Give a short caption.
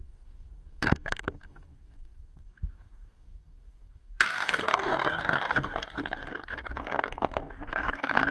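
Muffled water and handling noise heard through a GoPro's underwater housing, submerged in a meltwater-filled cryoconite hole: a low rumble with a few knocks.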